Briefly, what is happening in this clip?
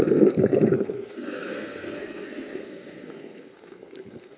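A diver breathing through a scuba regulator, recorded underwater.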